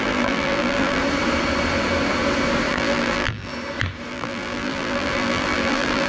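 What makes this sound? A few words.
mallet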